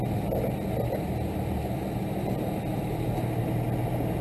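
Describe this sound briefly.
A vehicle engine idling steadily.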